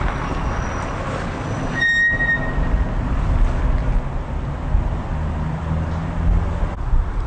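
Mercedes-Benz GLC 250 4Matic's engine and exhaust heard from behind as the SUV drives slowly, a steady low rumble. A short high tone sounds about two seconds in.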